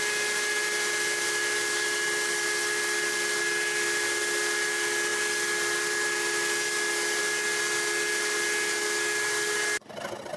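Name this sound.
belt grinder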